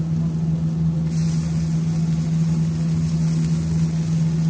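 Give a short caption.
Oil sizzling in a steel wok as chopped onions, green chillies and roasted tomatoes are stir-fried, over a steady low hum.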